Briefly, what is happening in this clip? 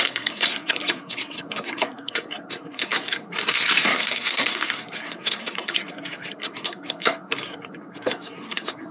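Plastic vacuum-sealer bag crinkling and rustling in irregular bursts as it is handled and smoothed flat in the sealer's slot.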